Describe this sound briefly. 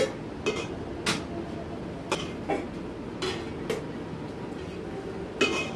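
Rice being served with a metal spoon from an aluminium pot onto steel plates: about ten irregular metal clinks as the spoon knocks on the pot and plates.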